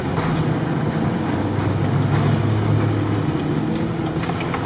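Off-road vehicle's engine running steadily as it drives along a muddy rut, swelling a little around the middle and easing off again.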